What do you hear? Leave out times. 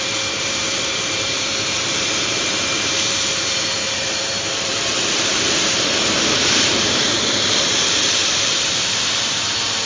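Vax Power Pet bagless upright vacuum cleaner running, drawing air through its hose and a brush-tipped hand tool worked over sofa upholstery: a steady rushing hiss with a motor whine. The rush swells and eases a few times as the nozzle presses onto and lifts off the fabric.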